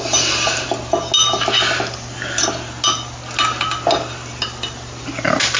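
Chopsticks clicking and scraping against a bowl of noodles, with a scattering of sharp clinks.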